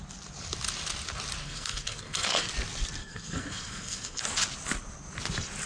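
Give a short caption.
Coconut palm frond being split lengthwise with a knife: irregular sharp cracks and snaps as the midrib splits.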